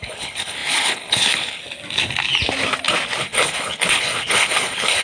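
Knife scraping and cutting along the body and fins of a large katla fish: a run of irregular sharp scratches and clicks, the loudest about three and a half seconds in.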